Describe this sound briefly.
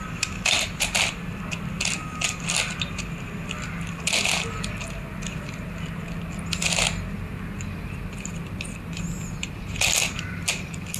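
Plastic 9×9 puzzle cube being turned by hand: sharp, irregular clicks and clacks of the layers turning and snapping into line, coming in small clusters with short pauses between.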